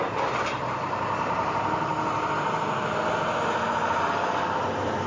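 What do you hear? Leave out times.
A demolition excavator fitted with a scrap grapple, running steadily with a whine over the engine noise.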